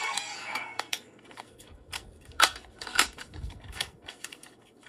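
Plastic packaging crinkling during the first second, then a run of sharp plastic clicks and taps as a toy and its wrapping are handled, the loudest about two and a half seconds in.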